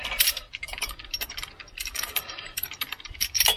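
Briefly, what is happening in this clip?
Irregular metallic clicks and clinks of a wrench working bolts and nuts on a steel bracket, with hardware rattling against the metal as the bracket is tightened onto the tractor's upright post.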